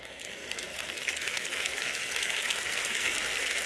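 Audience applause, many hands clapping at once, building over the first second or two and then holding steady.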